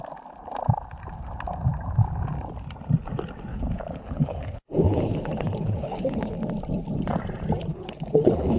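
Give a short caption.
Underwater sound picked up by a camera: muffled sloshing and gurgling water with scattered sharp knocks and clicks.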